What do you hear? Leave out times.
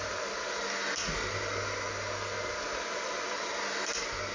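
Handheld electric mixer running steadily, its beaters working a thick mixture in a stainless steel bowl.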